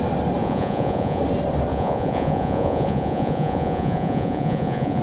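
Steady running noise inside an SMRT C651 train car cruising on elevated track: wheels on rail, with a steady whine and a few light clicks.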